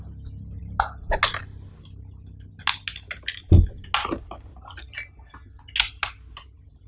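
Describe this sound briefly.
Handling noise from a white charging cable and a plastic power bank: scattered sharp clicks, taps and short rustles as the cable is uncoiled and its connectors are plugged into the power bank and the laptop.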